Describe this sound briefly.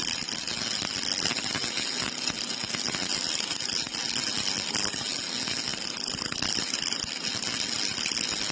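Robot arm's MIG welding torch laying a vertical seam on steel box section, the arc giving a steady crackling sizzle with spatter.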